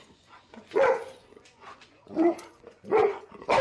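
Dog barking in excited greeting: four short, loud barks, the last two close together near the end.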